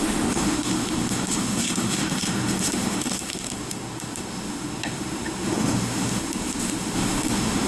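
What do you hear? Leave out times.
A tiny metal spoon clinking against a miniature glass bowl as a sauce is stirred: a quick irregular run of light clicks.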